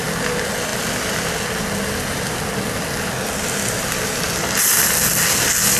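Cabbage fry sizzling softly in a nonstick kadai. About four and a half seconds in, a wooden spatula starts turning the cabbage and grated coconut, adding louder scraping, rustling strokes.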